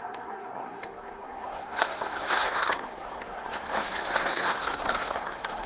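Thin plastic shopping bag crinkling and rustling in irregular bursts as a gloved hand rummages through it, starting about one and a half seconds in.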